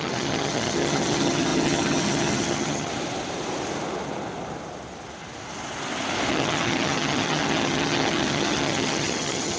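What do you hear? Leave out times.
Sea waves breaking and washing up a round-pebble beach.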